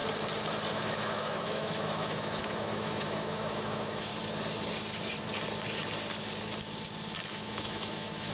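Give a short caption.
High-pressure water jet from a Warthog hydrojetting nozzle blasting through a clear 4-inch pipe, a steady hiss as it washes out the blockage, over a steady mechanical hum.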